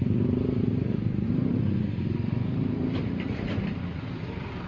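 Motorcycle and scooter engines running close by in slow traffic. The sound eases off gradually after about two seconds, with a few short clicks about three seconds in.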